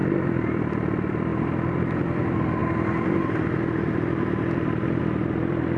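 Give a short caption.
Motorcycle engines running steadily as a group of motorcycles rides together, heard from among the moving bikes.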